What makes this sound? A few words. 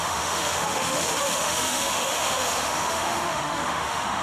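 go-kart engine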